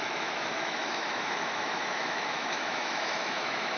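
Fire trucks' engines running steadily, an even, unchanging mechanical noise.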